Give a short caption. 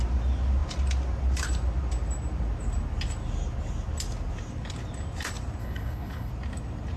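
Scattered light clicks and clinks from a portable HF antenna, its mount and a coil of wire being handled, over a low steady rumble.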